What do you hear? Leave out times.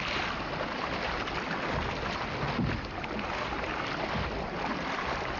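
Water rushing and splashing along the bow of a racing kayak under way.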